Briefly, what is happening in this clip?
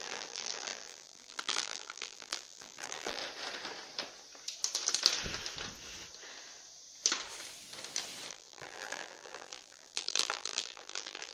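Pebbles being washed by hand in a plastic basin of muddy water: water sloshing and splashing, with stones clacking against each other in quick irregular clicks.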